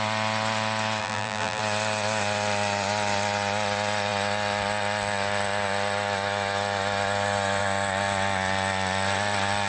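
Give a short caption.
Small petrol engine of a mini weeder running at steady high speed while its tines churn through dry soil, the pitch wavering slightly under load.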